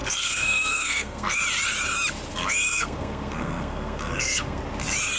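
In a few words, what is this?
pig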